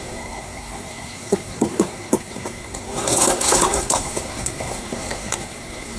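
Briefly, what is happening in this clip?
Feral pigeons loose in a small room.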